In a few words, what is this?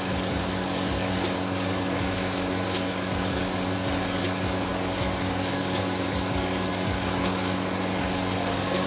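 machine hum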